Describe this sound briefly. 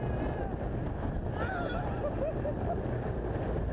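Loud wind roar over the microphone as the Skyrush roller coaster train runs at speed through banked turns.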